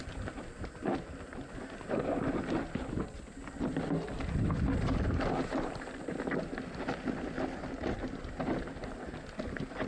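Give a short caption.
Ibis Mojo HD3 mountain bike rolling fast downhill on a dirt and rock trail: tyres crunching over dirt, rocks and dry leaves.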